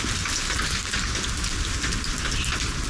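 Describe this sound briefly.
Steady rain falling, with many separate drops ticking on hard surfaces close by.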